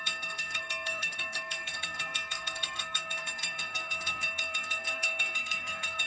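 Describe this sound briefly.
Dutch level-crossing warning bells start ringing with rapid, evenly repeated metallic strokes.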